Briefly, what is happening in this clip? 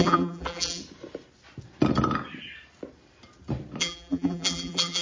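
Pieces of raw carrot and potato set down one after another into a clay baking dish and onto a wooden cutting board, making irregular knocks and light clinks against the clay.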